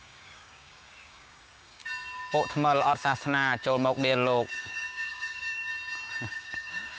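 A man speaking briefly over a steady sustained tone with several pitches. The tone comes in a little over one and a half seconds in and holds on unchanged after the voice stops.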